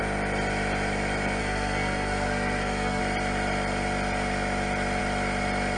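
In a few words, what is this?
air compressor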